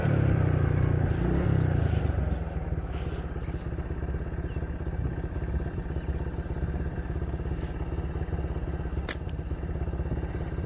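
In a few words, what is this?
motorcycle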